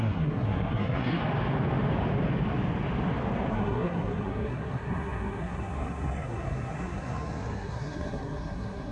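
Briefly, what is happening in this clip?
Twin-engine jet airliner flying low overhead.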